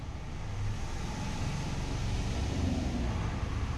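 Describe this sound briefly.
A road vehicle passing by.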